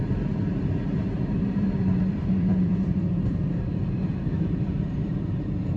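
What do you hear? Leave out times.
Diesel freight locomotives, including Railfirst's VL class VL360, passing at close range: a steady heavy engine drone over the rumble of wheels on the rails.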